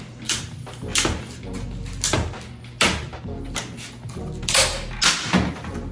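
Plastic mounting flange of a replacement window being bent and snapped off along a scored line: a string of sharp snaps and cracks, about six spread over a few seconds.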